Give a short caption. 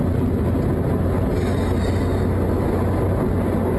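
Car cabin road and engine noise at highway speed.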